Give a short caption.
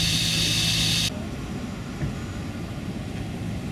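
1898 Motala Verkstad steam tank locomotive standing and hissing steam.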